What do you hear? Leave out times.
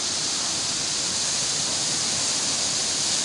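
Canal water rushing and churning as it pours through the gates of the Greater Thal Canal head regulator, a steady noise of turbulent white water.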